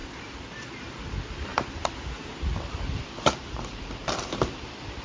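Plastic drawers of a makeup organizer being slid open and pushed shut, with a handful of sharp plastic clicks and knocks, the loudest about three and a half seconds in.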